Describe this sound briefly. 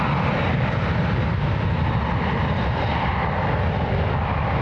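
Boeing 737 jet airliner's engines running loud and steady throughout, a deep rumble under a faint whine that shifts in pitch.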